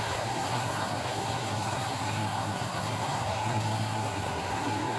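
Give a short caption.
American Flyer S-gauge model trains, Santa Fe ALCO PA diesel sets, running around the layout: a steady rolling rumble of wheels on the track with a low motor hum.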